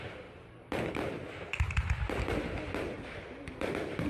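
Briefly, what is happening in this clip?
Fireworks display: a rapid run of aerial shells bursting in bangs and crackles.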